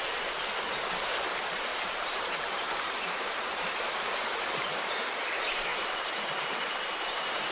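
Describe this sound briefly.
A stream's water flowing steadily in an even rush.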